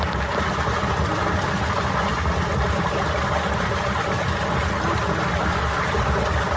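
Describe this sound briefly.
Running water flowing steadily, a continuous even rush with no pauses.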